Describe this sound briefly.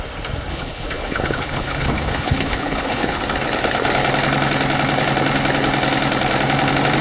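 Small homemade two-cylinder double-acting steam engine running, with its cast-lead flywheel spinning.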